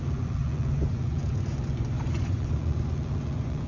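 A motor aboard a small fishing boat running steadily, with a constant low hum and a few faint clicks.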